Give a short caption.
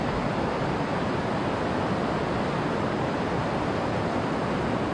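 Loud, steady rushing of churning whitewater in a flooded river rapid, close around a kayak.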